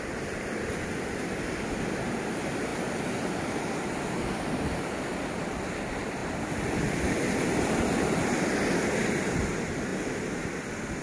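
Ocean surf breaking and washing up a sandy beach, a steady rush that swells louder about halfway through and then eases off.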